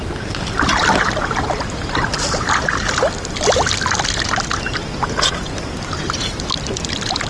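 Lake water splashing and dripping at the side of a boat as a released musky kicks off out of the angler's hands: a run of small, irregular splashes and drips, with water running off his hands.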